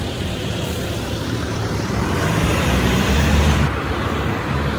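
Road traffic going by on a city street, a steady rush of cars and tyres, with a low vehicle rumble swelling about halfway through and dropping away suddenly near the end.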